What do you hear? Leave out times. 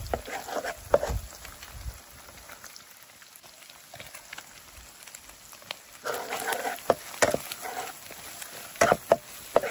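Eggs frying in a non-stick wok, sizzling while a wooden spatula stirs them, with many sharp scrapes and taps of the spatula on the pan.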